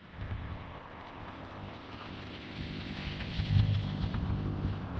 Sound effects > Vehicles
toyota yaris
Car, Tampere, field-recording